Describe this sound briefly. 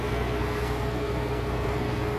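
A small fishing boat's engine running at a steady drone with a constant hum as the boat moves along.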